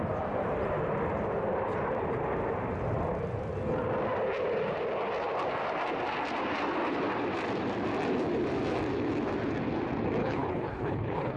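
Jet noise from a McDonnell Douglas F-15 Eagle's twin turbofan engines as it maneuvers overhead with afterburners lit: a steady, loud roar that takes on a crackling edge from about three and a half seconds in.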